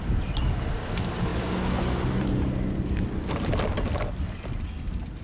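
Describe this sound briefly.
Wind rumbling on the microphone of a moving bicycle.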